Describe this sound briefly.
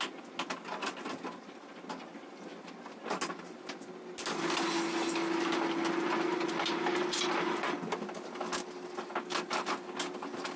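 Plastic frame clips of an LED TV's backlight assembly being pried loose by hand, making irregular clicks and snaps.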